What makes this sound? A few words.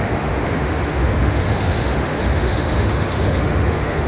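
bird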